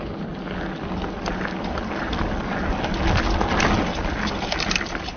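Mountain bike, a 2021 Polygon Siskiu N7, being ridden over a dirt trail: steady tyre and wind noise with many small clicks and rattles from the bike, a little louder around the middle.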